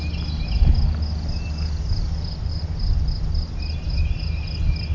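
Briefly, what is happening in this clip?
Crickets chirping in a steady, fast-pulsing high trill.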